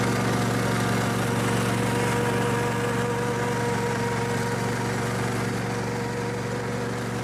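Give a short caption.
Snapper riding lawnmower's engine running at a steady speed as the mower drives along on its newly replaced hydrostatic transmission.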